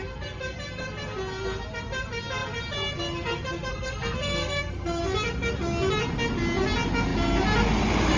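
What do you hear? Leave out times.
Telolet bus horn: a set of electric trumpet horns playing a fast, stepping, repeated tune.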